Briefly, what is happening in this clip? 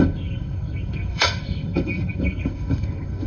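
Scattered knocks and clicks from hands working a Tesla Model S door and its handle assembly.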